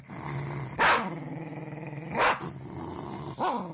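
Small white spitz-type dog growling steadily, with three sharp barks about a second and a half apart. It is guarding its food from the owner trying to take it away.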